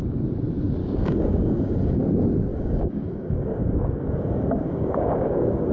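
Whitewater rapids rushing around a kayak, a deep, steady rush of water, broken by a few sharp knocks or splashes from the paddle, the strongest about two and a half seconds in.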